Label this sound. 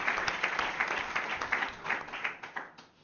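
audience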